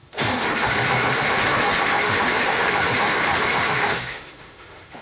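Starter cranking a 1973 Porsche 914's air-cooled flat-four for about four seconds with an even rhythm, then stopping abruptly without the engine catching. This is a crank, no-start condition: there is fuel pressure and spark, but the engine will not run.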